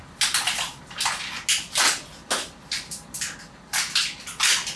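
Plastic packaging rustling and crinkling in irregular handfuls as grooming products are rummaged through and a rubber massage brush is taken out. The loudest crinkles come about two seconds in and near the end.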